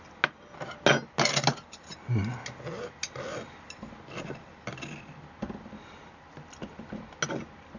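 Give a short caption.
Chopsticks scraping and tapping on a plastic cutting board, scooping up spilled sauce.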